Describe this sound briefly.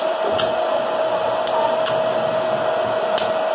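Arc welding machine humming steadily at one pitch over a hiss, idling between tack welds, with a few faint sharp ticks scattered through.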